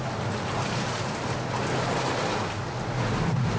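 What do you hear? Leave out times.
A steady, even hiss like falling rain, with a faint low hum underneath.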